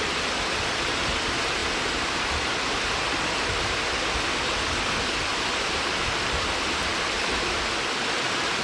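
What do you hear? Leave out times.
Small rocky mountain stream flowing over stones and little cascades, a steady rush of water that barely changes.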